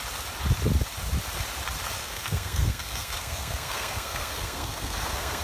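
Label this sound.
skis on snow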